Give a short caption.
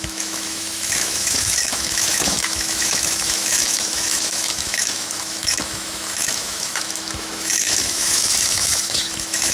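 Vacuum cleaner hose sucking up a pile of carpet fluff mixed with coins, confetti and small debris: a steady motor hum with a rushing hiss, broken by many small clicks and rattles as bits are drawn up the hose.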